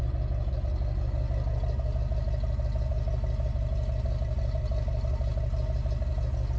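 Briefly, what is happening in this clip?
Truck engine running steadily at one speed, with a heavy low rumble.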